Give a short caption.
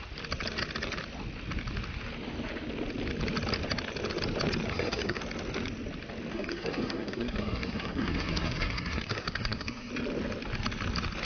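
Mountain bike descending a rough dirt trail: tyres rolling over dirt and the bike rattling over the bumps, with wind rushing over the camera's microphone as a steady loud rumble.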